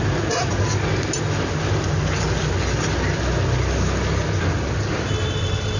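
Spiced masala frying in oil in a steel wok, a soft steady sizzle with a low hum underneath. A metal spatula clicks against the pan about half a second and one and a half seconds in.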